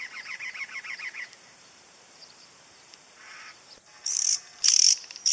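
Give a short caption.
Cactus wrens singing.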